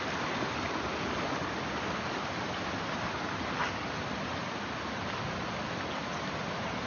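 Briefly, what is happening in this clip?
Rushing water of a rocky mountain stream and small waterfalls, a steady even noise.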